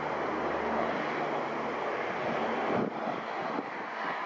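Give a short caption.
Jet engines of a Boeing KC-767 tanker aircraft heard as a steady, broad roar while it banks overhead.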